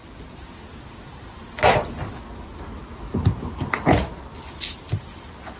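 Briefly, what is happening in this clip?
Stiletto heels of leather boots tapping and scuffing on a laminate floor as the wearer shifts her feet: several short, sharp clicks.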